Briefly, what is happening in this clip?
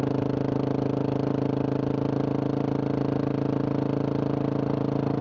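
2021 Husqvarna 701 Supermoto's single-cylinder four-stroke engine, with a Wings exhaust, running under way at a steady cruise.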